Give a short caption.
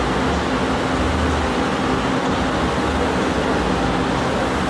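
Steady fan noise with a low hum, even throughout.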